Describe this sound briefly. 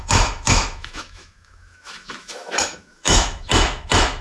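Hammer striking steel, driving a new outer bearing race into a wagon wheel hub with the old race as a driver. Sharp metallic blows in quick runs of two to four, each with a brief ring.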